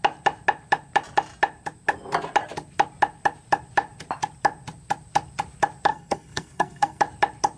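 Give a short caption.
Cleaver chopping dried red chillies on a thick wooden chopping block.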